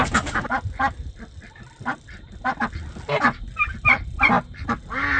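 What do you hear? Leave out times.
Domestic ducks in a pen quacking: many short, repeated calls, some coming in quick runs of several in a row.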